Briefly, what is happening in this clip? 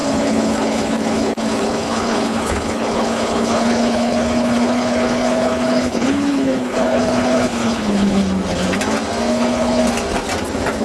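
BMW 320i E30 Group H rally car's engine running hard at high, mostly steady revs, heard from inside the cabin. The revs dip briefly and climb back a few times, over steady gravel and tyre noise.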